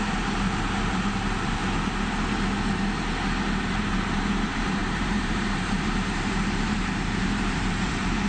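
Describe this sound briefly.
Heavy diesel engines of earthmoving machines, a motor grader grading loose soil, running steadily. Part-way through, the sound changes abruptly to a different steady engine note, with the grader and a road roller running together.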